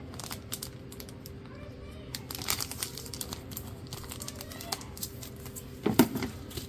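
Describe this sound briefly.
Clear plastic bag crinkling and rustling as a trading card in a hard plastic holder is handled and slid into it: a run of small irregular crackles and clicks.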